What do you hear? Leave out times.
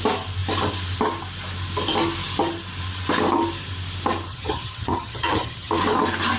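Sliced onions sizzling in hot oil in an aluminium pot, being fried to golden brown.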